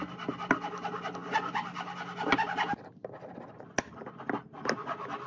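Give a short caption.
Wood being worked by hand with an abrasive tool.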